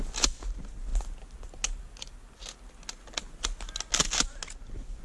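Footsteps crunching through a thin layer of snow over dry leaves and brush, with irregular crackles and twig snaps and branches brushing past.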